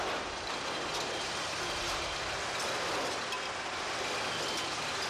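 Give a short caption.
Liebherr R964 demolition excavator working, its diesel engine and hydraulics running under load as its demolition tool crunches through concrete and debris falls. High-pitched squeals come and go over the loud, steady din.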